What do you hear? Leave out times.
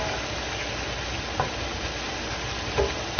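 Ground beef sizzling faintly as it browns in a cast iron skillet, while a wooden spatula stirs it, knocking against the pan with a few sharp knocks that ring briefly.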